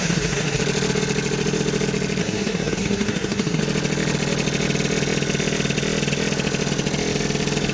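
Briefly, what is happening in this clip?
Yamaha BW's scooter engine running steadily at idle, its note holding level throughout.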